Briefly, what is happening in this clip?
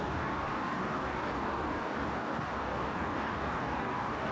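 Steady highway traffic noise from many cars and trucks passing on a multi-lane road below.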